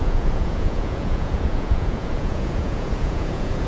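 Ocean surf breaking along the beach: a steady rush of wave noise with a low, uneven rumble underneath.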